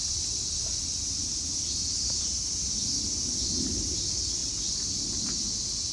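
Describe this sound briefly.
Steady, high-pitched chorus of singing insects.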